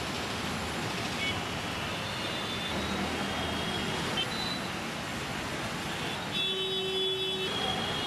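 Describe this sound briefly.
Road traffic running steadily, with vehicle horns honking several times.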